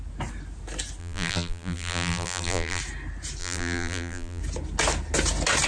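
Thoth tarot cards being handled and shuffled by hand: a few soft clicks and slides, then a quick run of sharp card snaps near the end.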